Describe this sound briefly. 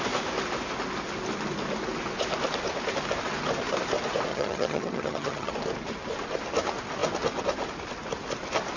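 Irregular small clicks, taps and scraping from handling brake pads and their metal retaining clips, over a steady background hiss.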